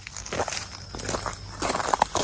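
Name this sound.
footsteps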